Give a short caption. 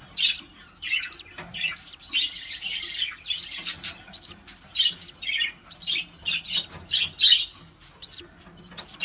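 Parrot chirping, with a steady stream of short high calls in quick succession over a faint low rumble.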